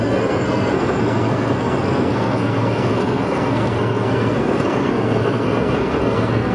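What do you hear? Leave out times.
Steady airliner cabin noise in flight: an even, constant rush with a low hum underneath.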